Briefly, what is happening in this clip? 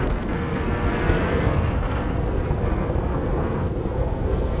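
Heavy wind noise buffeting an action camera's microphone on a road bike descending at speed. It is a steady, loud rush with a faint even hum beneath it.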